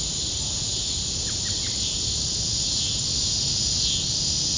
Queeny Park, Town and Country, Missouri, USA - Dogwood Trail Pond
Recording in woods near pond in the evening
Missouri, United States, 19 August 2022